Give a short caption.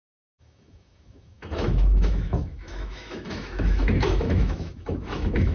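Interior door being opened and pushed shut.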